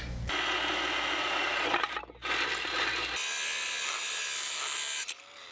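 Cordless angle grinder with a cut-off disc cutting into a metal motor shaft. It runs steadily in two stretches, with a brief break near the middle.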